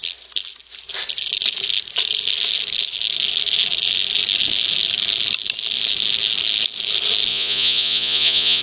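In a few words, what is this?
bicycle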